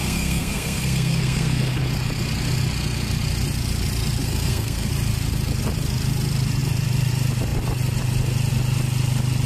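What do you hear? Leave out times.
Small motorcycle engine running steadily, heard close up from on board.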